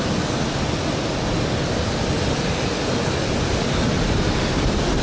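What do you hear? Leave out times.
Steady rushing outdoor noise at an airport.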